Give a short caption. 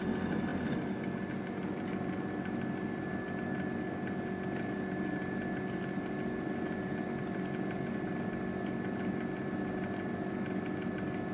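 Milling machine running steadily, its motor and spindle giving a constant whine over a hum.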